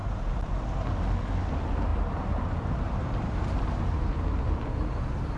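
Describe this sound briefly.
Street traffic: a steady low rumble of motor vehicles on a city street.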